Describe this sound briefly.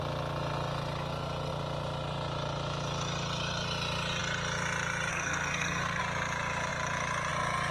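Shrachi power weeder's single-cylinder engine running steadily under load while its rotary tines churn through the soil, with a pounding beat.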